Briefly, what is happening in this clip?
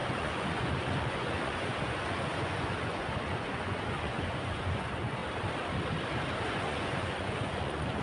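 Sea surf breaking on a sandy beach, a steady rushing noise, with wind rumbling on the microphone.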